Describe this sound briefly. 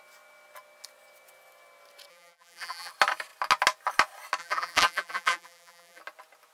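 A hard clay mask being picked up and turned over on a tabletop.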